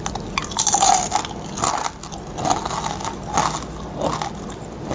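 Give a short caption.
Tortilla chips being bitten and chewed.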